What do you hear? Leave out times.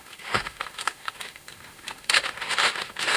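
Paper and plastic packaging rustling and crinkling, with light clicks and taps as small parts are handled.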